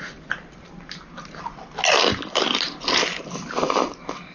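Biting and crunching through a crisp pani puri shell, with chewing; the crunches come loudest in a run from about one and a half seconds in.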